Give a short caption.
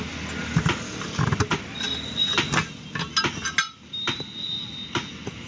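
Steel tyre levers and a hammer knocking and prying on a truck wheel's steel rim and split lock ring while the tyre is taken off for a puncture repair. It makes a run of sharp, irregular metal-on-metal clanks, a few ringing briefly, over a steady low rumble.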